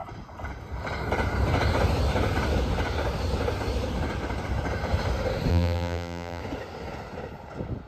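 Limited express electric train passing close by at high speed: the rumble and clatter of its wheels on the rails swell about half a second in, stay loud for several seconds, then ease off near the end.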